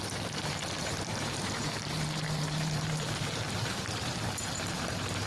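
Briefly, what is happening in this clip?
Breaded perch fillets deep-frying in hot oil in a 2-quart cast iron Dutch oven: a steady, even sizzle of bubbling oil.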